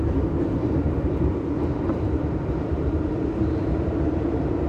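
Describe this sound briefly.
Kawasaki R62 subway car running, a steady drone from its General Electric 1257E1 traction motors and wheels on the rails.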